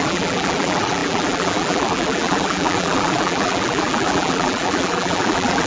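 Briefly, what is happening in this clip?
Shallow rocky stream rushing and splashing over boulders: a steady, unbroken water noise, with a thin steady high-pitched tone above it.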